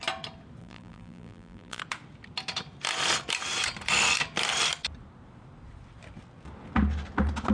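Wheel nuts being undone on a wheel: a few metallic clicks from a wheel brace, then a cordless impact wrench run in several short bursts from about two and a half to four and a half seconds in. Near the end, two or three heavy thuds as the wheel and tyre come down onto the concrete.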